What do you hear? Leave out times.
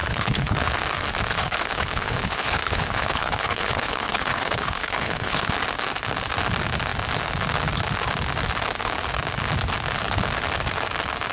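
Steady heavy rain falling: a dense, even hiss of drops with many small close ticks.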